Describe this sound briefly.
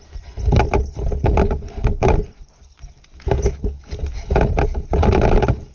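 Black pigs grunting and snuffling in irregular bursts right at the microphone, with clicks and knocks as a snout nudges the camera.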